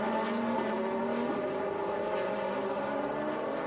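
A pack of racing cars' engines running together as the field goes through the corner, several overlapping engine notes that hold steady and slowly shift in pitch.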